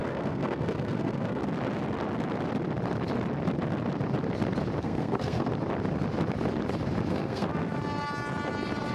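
Train running at speed, heard through an open carriage window with wind buffeting the microphone: a loud, steady rumble. About seven and a half seconds in, a steady horn-like tone sounds for about two and a half seconds over it.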